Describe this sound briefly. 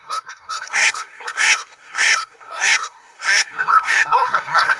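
A flock of birds calling.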